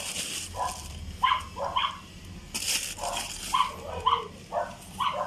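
A dog barking over and over in short yaps, about two a second. Two brief rustling noises come through, one just after the start and one about two and a half seconds in.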